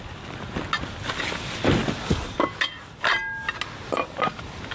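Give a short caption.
Camp cookware and gear being handled and set down: scattered clicks, knocks and metal clinks.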